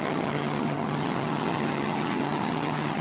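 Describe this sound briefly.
Monster truck's supercharged V8 engine running hard, a loud continuous din as the truck drives across the dirt arena floor and up a ramp.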